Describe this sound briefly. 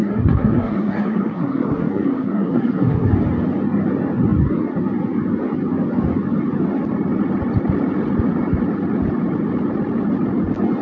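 A steady background noise runs throughout, with a few soft low bumps.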